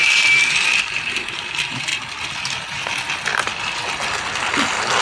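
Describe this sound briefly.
Battery-powered toy Thomas engine running along plastic track: a small motor whirring with a light rattle and occasional clicks.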